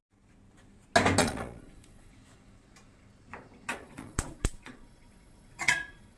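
Cookware and dishes being handled: a clatter a little over a second in, four sharp knocks around the middle, and a clink that rings briefly near the end.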